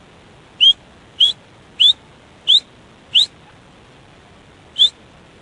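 Grey francolin (teetar) calling: seven short, sharp whistled notes, each sweeping upward. Five come in a quick even series, then after a brief pause two more follow.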